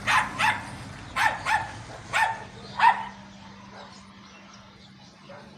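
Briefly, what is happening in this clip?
A dog barking.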